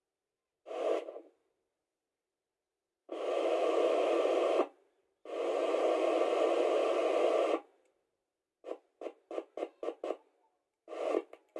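An old Osian portable FM radio's speaker hissing with static in bursts: three longer ones of about one to two seconds, then a quick run of short bursts near the end. The receiver falls silent in between, where it holds the home-made transmitter's carrier, and hisses when it loses it as a hand moves over the transmitter circuit.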